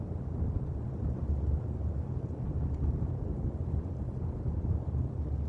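Low, fluctuating rumble of wind buffeting an outdoor nest-camera microphone.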